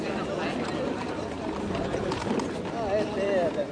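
Wheelchair rolling over cobblestones, a steady rough rumble with a couple of sharp knocks from the wheels about halfway through, under indistinct voices.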